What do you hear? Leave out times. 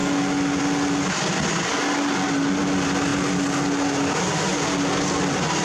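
Amphibious backhoe (TKM200-10) working in water: its engine and hydraulics run steadily.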